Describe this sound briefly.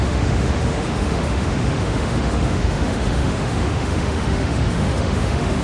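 Steady pink noise: an even, unchanging hiss that is fullest in the low end and thins toward the top.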